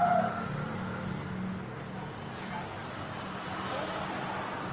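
Motor-vehicle traffic in the background: a vehicle engine, loudest right at the start, fading into a steady low hum.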